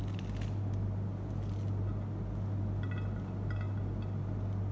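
A steady low hum runs under faint crackling and small clicks as fruit peel is pulled apart by hand.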